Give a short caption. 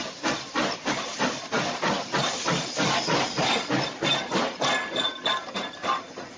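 Steam locomotive working slowly past at close range.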